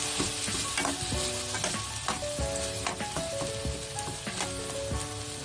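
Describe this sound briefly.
Carrot and potato pieces sizzling in olive oil in a nonstick frying pan as they are stirred.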